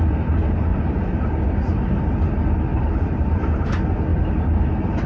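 Passenger train rumbling as it rolls slowly through a station, heard from inside the carriage: a steady low running noise with a few brief high-pitched squeaks, the clearest about three and a half seconds in.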